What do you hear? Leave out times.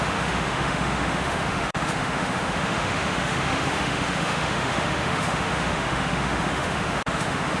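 Steady outdoor ambient noise.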